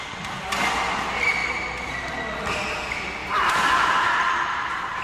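Badminton racquets striking a shuttlecock during a fast doubles rally: a few sharp hits a couple of seconds apart, echoing in a large hall.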